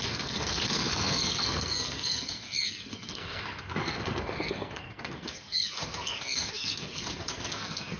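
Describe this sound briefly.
Pigeons flapping their wings in bursts in and around a rooftop loft, with high bird chirps scattered throughout.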